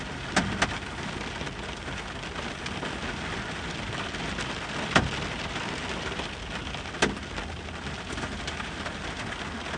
Ypsilanti, MI - rain in car
3 April 2018, 20:30